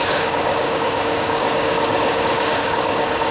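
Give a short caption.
Bench belt sander running with a steady motor hum while a curved wooden edge is pressed against the moving belt.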